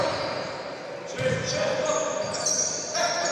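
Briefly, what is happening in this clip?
Basketball game in a gym: the ball bouncing on the wooden court amid players' and coaches' shouts, echoing in the hall.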